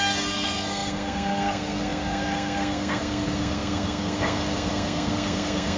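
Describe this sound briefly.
CNC router spindle milling walnut boards: a steady machine whine under the hiss of the bit cutting wood.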